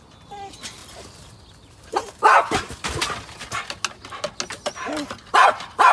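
A dog barking: short, sharp barks, one about two seconds in and a quick run of three near the end.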